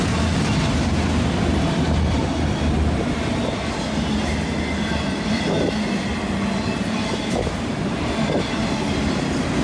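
Freight train cars (autoracks and double-stack container cars) rolling past close by: a steady rumble of steel wheels on rail, with a few wheel knocks in the second half.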